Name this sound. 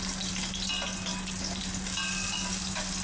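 frying oil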